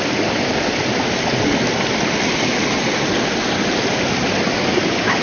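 Mountain stream running over rocks: a steady rush of water.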